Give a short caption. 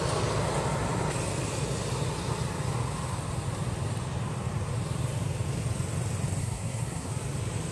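Road traffic going past.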